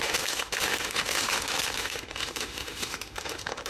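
A plastic packet of paper die-cuts being opened and its contents handled: a rapid run of crinkles and clicks, busiest in the first two seconds and thinning out after.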